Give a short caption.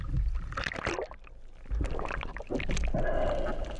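Water noise heard through an underwater camera housing: a constant low rumble with gurgling and bubbling, and scattered sharp clicks and knocks.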